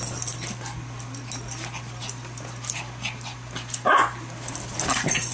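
Two small dogs playing, with scuffling and small clicks and one loud, short bark about three and a half seconds in.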